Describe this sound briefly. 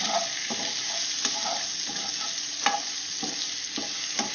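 Food sizzling steadily in a frying pan on a gas burner.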